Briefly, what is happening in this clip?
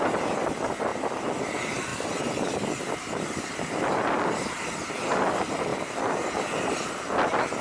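Uneven rushes of wind and machinery noise, swelling and fading.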